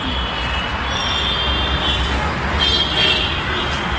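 Steady rumble of road traffic, with vehicle horns tooting about a second in and again about three seconds in.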